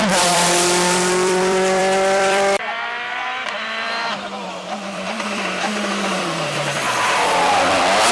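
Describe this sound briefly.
Rally cars' turbocharged four-cylinder engines revving hard and dropping back as they shift gear through corners, in several separate passes.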